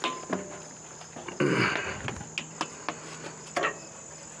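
Steady high-pitched insect trilling, with scattered sharp clicks and knocks and a brief rustle about two seconds in.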